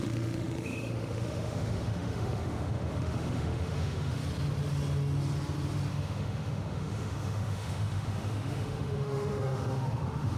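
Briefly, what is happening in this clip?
A procession of motorcycles passing along a motorway below, their engines running in a steady blend. Every so often one bike's engine note sweeps past and falls in pitch.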